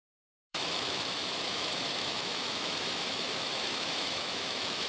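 Loud, steady rush of a river waterfall crashing into a gorge, starting abruptly under a second in.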